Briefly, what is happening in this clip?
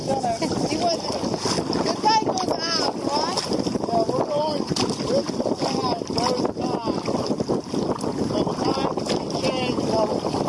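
Wind buffeting the microphone and choppy water washing against a kayak's hull as it is paddled, a steady rush throughout.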